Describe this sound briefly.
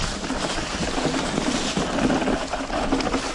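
Electric mountain bike riding a rough dirt trail: a steady rush of tyre noise with constant rattling and knocking from the bike over the bumps.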